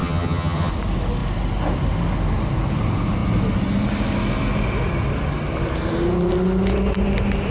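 A car engine running at low speed over a steady low rumble, growing louder about five and a half to six and a half seconds in as it passes close by.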